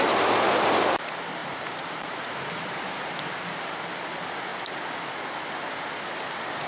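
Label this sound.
river and rain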